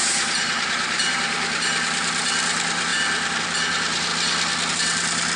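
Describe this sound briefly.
Diesel switcher locomotive approaching.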